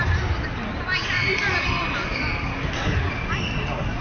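Busy indoor sports hall with short squeaks of court shoes on the floor, dull low thumps and background voices.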